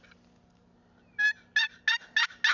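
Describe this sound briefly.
Turkey yelping.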